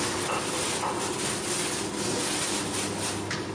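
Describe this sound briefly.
Thin plastic freezer bags rustling and crinkling in irregular handfuls as raw burger patties are packed into them, over a steady sizzle of mince frying in a pot.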